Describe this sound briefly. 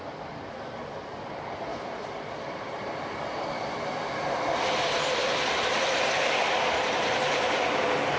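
E4 series Max double-decker Shinkansen running into the station.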